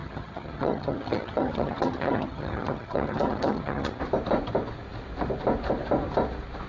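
A damp sponge wet with methylated spirits dabbed repeatedly against a painted board: a string of soft, irregular pats, about three a second.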